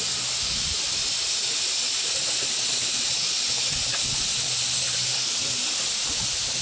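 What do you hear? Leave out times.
A steady high hiss runs underneath a handful of light metallic clicks.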